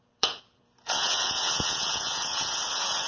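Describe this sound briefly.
Ratchet with socket and extension on the front-plate bolts of a Honda F23A1 engine: a few light metal clicks and clinks as the socket goes on.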